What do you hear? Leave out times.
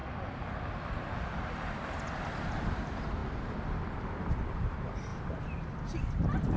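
Outdoor street ambience at a town intersection.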